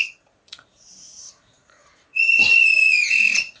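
A marker squeaking on a whiteboard as strokes are drawn: a high, steady squeal that stops just after the start, a faint scratch about a second in, then a second squeal lasting about a second and a half near the end.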